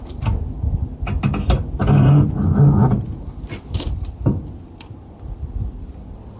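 Metal clinks and knocks as a new slotted brake rotor and its hub are handled and slid onto the truck's front spindle, with a louder scraping stretch about one and a half to two and a half seconds in.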